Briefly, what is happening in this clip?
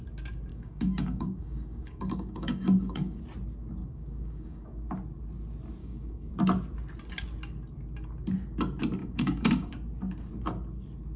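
Brass nut being threaded back onto a shower mixing valve by hand: irregular clusters of small metallic clicks and scrapes, with short pauses between them.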